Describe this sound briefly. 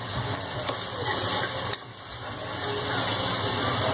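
Onion-tomato masala sizzling as it fries in a kadhai, stirred with a steel ladle that now and then taps against the pan.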